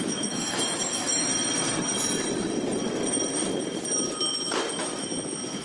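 Motorcycle riding slowly along a street, heard from the rider's seat: a steady rumble of engine and road noise, with a sharp click about four and a half seconds in.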